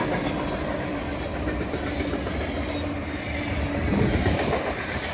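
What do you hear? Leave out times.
Freight train cars rolling past, steel wheels clattering over the rails, with a few louder knocks along the way.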